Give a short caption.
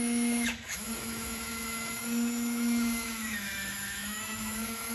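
Nuki Smart Lock 3.0's electric motor turning the door's lock cylinder during its calibration run: a steady motor whine that shifts in pitch.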